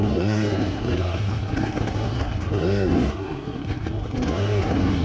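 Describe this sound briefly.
Enduro motorcycle engines revving up and down under load while climbing over rock, with some clatter.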